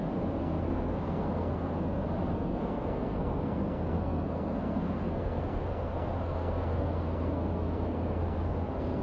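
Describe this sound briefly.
Motorcycle riding at steady speed: a low, even engine hum under a constant rush of wind and road noise.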